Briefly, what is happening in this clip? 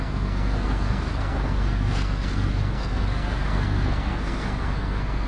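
A boat under way: a steady low engine hum under the wash of water along the hull, with wind buffeting the microphone.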